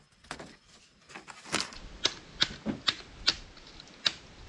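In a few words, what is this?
knocking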